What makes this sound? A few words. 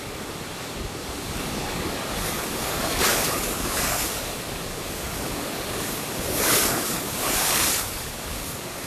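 ocean waves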